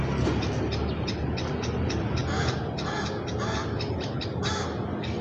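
A bird cawing a few short, harsh times in the background, over a steady low hum and a scatter of faint clicks.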